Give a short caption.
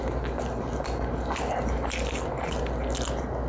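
Close-up soft wet clicks, smacks and crackles of pulled pork being worked into a bite by gloved hands and eaten, scattered irregularly throughout, over a faint steady low hum.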